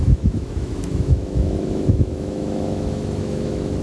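Wind buffeting the microphone in a few low, irregular gusts, over a steady low hum of several held tones.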